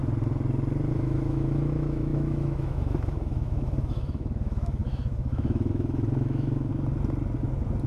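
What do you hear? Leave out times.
A 2021 Polaris 570's single-cylinder engine running steadily on the trail.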